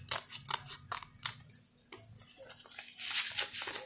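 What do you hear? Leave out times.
Scissors snipping through a folded sheet of paper in a run of quick short cuts, trimming the edge of a petal shape.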